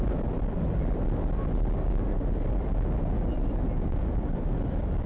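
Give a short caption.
Vintage R1/9 subway car in motion, heard from inside: a loud, steady rumble and rushing noise of the train running on the rails.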